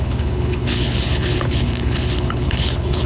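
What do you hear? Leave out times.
A sheet of paper rustling and being creased by hand as it is folded in half into a triangle: soft scraping rustles.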